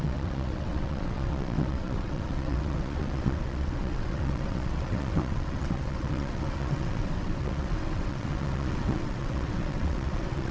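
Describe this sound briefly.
Steady low rumble of a Northstar commuter train running, heard from inside a passenger coach, with a few faint clicks.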